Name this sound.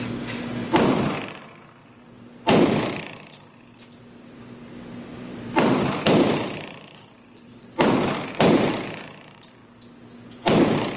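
pistol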